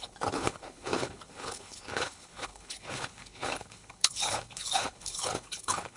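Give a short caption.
Close-up crunching and chewing of ice cubes and ice cream, many sharp crunches in quick succession.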